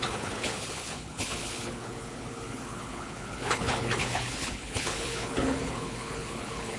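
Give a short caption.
Automatic L-bar sealer and heat-shrink tunnel packing machine running: a steady motor hum.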